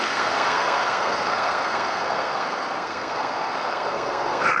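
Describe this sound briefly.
Airflow rushing past a model aircraft's onboard camera as it glides with the propeller motor throttled back.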